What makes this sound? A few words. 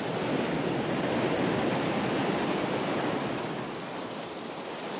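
wind chime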